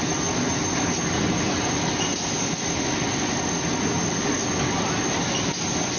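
Roller-fed plywood processing machine running steadily as a plywood sheet feeds out through it: a constant dense mechanical noise with a thin, steady high whine.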